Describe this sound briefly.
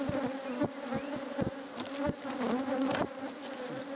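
Honeybees buzzing in a steady hum around an opened wooden hive, with frequent sharp clicks and knocks as the frames are worked with a hive tool.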